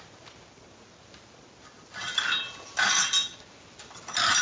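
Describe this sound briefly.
Metal pots and bowls clinking and clattering in three bouts.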